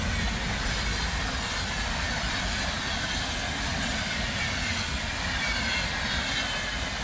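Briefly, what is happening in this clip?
Intercity passenger train passing at speed.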